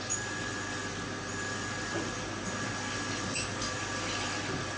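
Haas CNC vertical mill drilling an injector port into a billet intake runner under flood coolant: a steady machine tone from the running spindle over the continuous splash of coolant, with a brief light click about three and a half seconds in.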